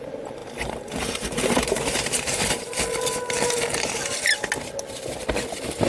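Fabric rustling as a padded puffer jacket is put on, with a few light clicks and knocks of handling.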